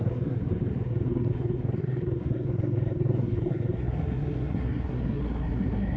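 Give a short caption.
Suzuki M109R's 1800 cc V-twin engine running while riding at low speed.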